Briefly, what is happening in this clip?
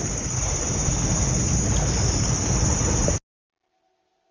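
A steady high-pitched chorus of insects chirring over a low, even background rumble.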